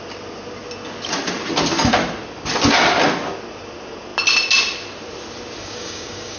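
Cava bottles being handled: two short noisy rushes, the second louder, then a quick pair of sharp, ringing glass-and-metal clinks about four and a half seconds in.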